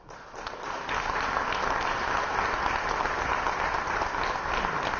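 Audience applauding, swelling over about the first second and then holding steady and loud.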